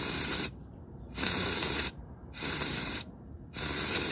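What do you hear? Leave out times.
Compressed-air blow gun hissing against a scooter's final drive case: a rapid series of short, sharply cut blasts.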